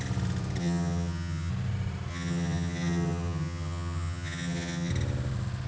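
Small birds chirping in short bursts of rapid, high, squeaky notes, about four times, over a steady low hum.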